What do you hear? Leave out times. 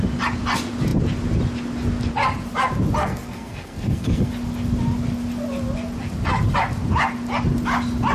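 Four-week-old Labrador retriever puppies making small yips and squeaks, among clusters of short sharp clicks and a faint steady hum.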